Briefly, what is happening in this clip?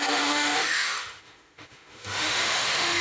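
Small handheld rotary tool running as it cuts a landing-gear hole through a composite model-aircraft fuselage.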